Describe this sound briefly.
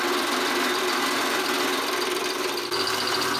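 Pillar drill running with a milling cutter cutting metal as the table is swung slowly round, a steady mechanical drone with a faint squeal.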